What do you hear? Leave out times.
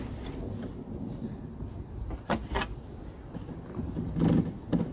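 Hand saw on an oriented strand board sheet as the cut is started: a few separate knocks and short scrapes.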